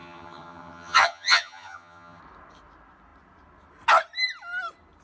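French Bulldog giving two short high barks about three seconds apart, each trailing off into a falling whine, fretting at being kept back from following its departing companion.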